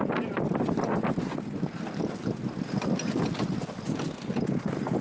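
Wind buffeting the microphone aboard a sailboat under way, with water rushing along the hull: a loud, irregular, gusty rushing.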